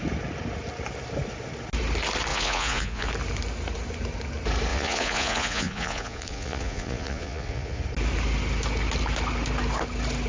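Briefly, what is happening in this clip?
Car tyre rolling over water-filled balloons on wet asphalt, the balloons bursting one after another with splashes of water and water beads in several loud bursts. The car's engine runs steadily underneath.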